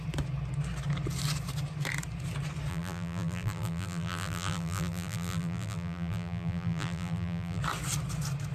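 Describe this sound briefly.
Old stitching being picked and pulled out of a leather boot's welt with a pointed pick.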